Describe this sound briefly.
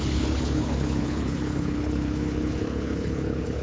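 ATV engines running steadily as the quad bikes wade through a shallow river, with water rushing and splashing around the wheels.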